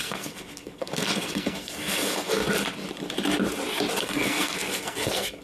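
Shipping packaging being opened by hand: irregular crinkling, rustling and tearing of cardboard and wrapping, with scattered light knocks.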